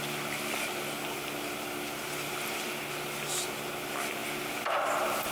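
Steady low hum made of several held tones. A sudden bump comes about four and a half seconds in and a smaller one about a second later.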